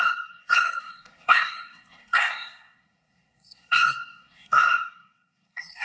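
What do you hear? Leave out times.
Border collie giving a string of high-pitched yelping barks and whines, rising and falling in pitch.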